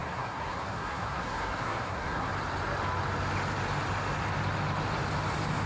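Low, steady engine hum that grows slightly louder.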